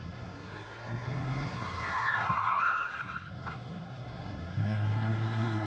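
Small hatchback's engine revving under hard driving around cones, with tyres squealing for a second or so about one and a half seconds in. The engine note rises early on and then settles into a louder, steady pull in the last second and a half.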